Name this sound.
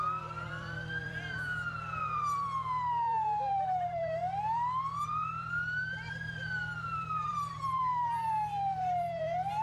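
fire truck siren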